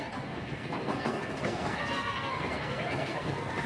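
Big Thunder Mountain Railroad mine-train roller coaster running fast along its track, with a loud, steady rumble of wheels on rails. Riders' voices rise and fall over it.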